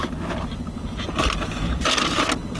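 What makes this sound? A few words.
food packaging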